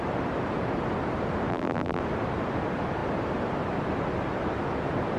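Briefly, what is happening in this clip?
Steady, even rushing noise that does not change.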